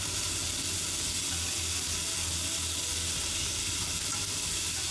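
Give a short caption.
Sliced green bell peppers sizzling as they fry in a nonstick frying pan, turned with chopsticks.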